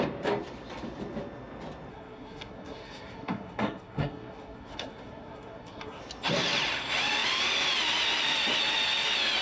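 Cordless drill driving a screw into a breaker panel's metal cover, running for about three and a half seconds starting about six seconds in. Before it come a few light clicks and knocks of the drill and cover being handled, and another knock follows.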